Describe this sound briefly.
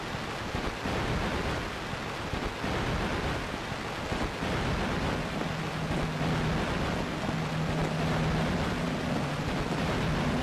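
Experimental turntable noise: a loud, dense roar of noise played from vinyl records on turntables.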